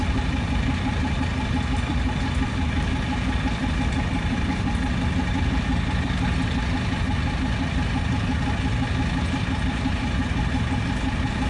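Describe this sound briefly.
Steady machine hum, like an idling engine: a low rumble with a few fixed tones above it that holds unchanged throughout.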